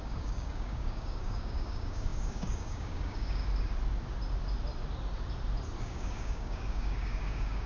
Soundscapes > Other
Pitlochry Railwaystation
Once again: the titel says it all: Pitlochry Station. The train from south going to Inverness. Just made it in time to start the recording. Sony PCM-M10 and them binaural Ohrwurm microphones and all that in autumn.
binaural, railway, railwaystation, train